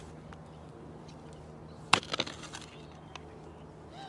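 Garden spade digging into crumbly, slightly stony soil: a sharp crunch about two seconds in, followed by a brief run of smaller crunches as the blade works through the earth.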